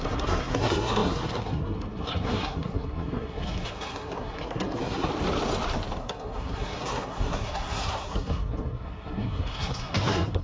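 Oyster dredge boat's engine running steadily under a rattling clatter of oysters and shells, as the dredge is emptied onto the wooden culling board and the catch is picked over.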